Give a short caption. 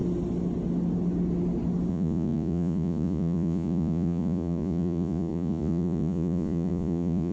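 Steady low hum of a large ferry's engines and shipboard machinery, with a noisy rush over it.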